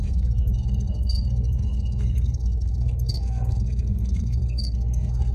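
Crickets chirping in a steady high trilling chorus, with a louder chirp about every one and a half seconds, over a steady low rumble.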